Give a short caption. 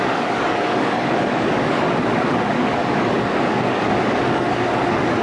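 Car wash blower dryers on the overhead gantry running at full blast, a loud, steady rush of air with a constant whine.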